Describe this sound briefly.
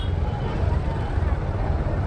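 Low rumble of a motorcycle ridden slowly through a crowded market, with people's voices around it.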